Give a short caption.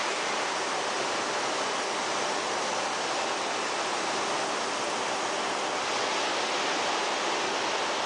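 Ring-rolling mill working a red-hot steel ring, with a steady loud rushing hiss from the cooling-water spray on the rolls and the hot steel.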